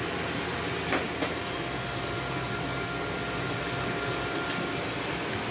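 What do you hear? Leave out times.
A small metal-melting furnace's burner running with a steady, even rush and a faint steady hum while copper and tin melt for bronze casting. There are a couple of faint clicks along the way.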